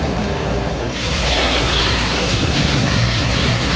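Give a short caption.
Large MAN B&W two-stroke marine diesel engine running, heard close up in its engine room as a steady, loud rumble with a dense hiss.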